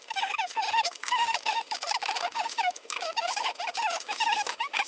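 Scissors cutting through a taped cardboard package: a continuous scratchy, crackling rasp as the blades work through the tape and card.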